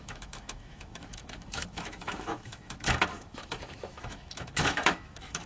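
SATA power connectors being pulled off drives in a computer case: quick plastic clicks and cable rattle against the sheet-metal chassis, with two louder clacks about two and a half and four and a half seconds in.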